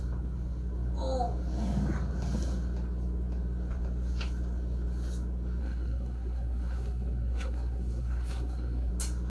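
A steady low electrical hum, with a few faint scattered clicks and rustles as spilled tarot cards are gathered up, and a brief faint murmur of a voice about a second in.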